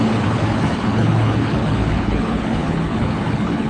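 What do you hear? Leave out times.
JR East E233 series electric commuter train running into the station and braking. Its motor whine falls slowly in pitch as it slows, over a steady rumble of wheels on rail with repeated low thuds.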